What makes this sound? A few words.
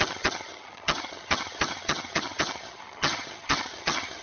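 rifle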